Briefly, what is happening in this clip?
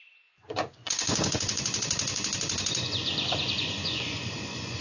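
A small drawer sliding open and shut with light knocks, and tiny metal pans clinking and scraping as one is taken out.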